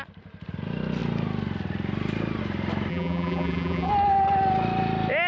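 Bajaj Pulsar motorcycle's single-cylinder engine running steadily as the bike is ridden through a shallow stream, getting louder about three and a half seconds in. A man laughs at the start and again near the end.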